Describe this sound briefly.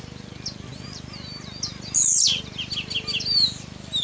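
Small songbirds singing around a trap cage.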